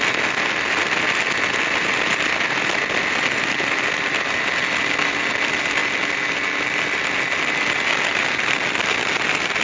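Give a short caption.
Wind rush and road noise on a camera riding on a moving motor scooter, over a steady engine drone.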